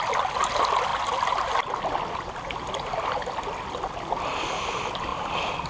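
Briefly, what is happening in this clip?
Shallow stream water running over stones in a riffle, a steady babbling rush.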